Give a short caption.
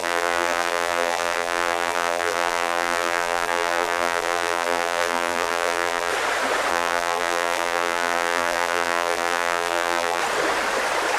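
Creek water flowing in a steady, unbroken rush.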